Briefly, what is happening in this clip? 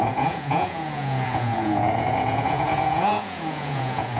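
2002 Arctic Cat ZR 800 snowmobile's two-stroke twin engine, freshly rebuilt, running steadily at idle.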